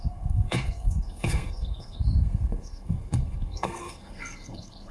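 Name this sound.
knife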